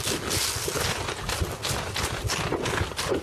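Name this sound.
footsteps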